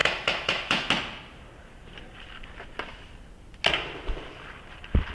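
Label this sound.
paintball marker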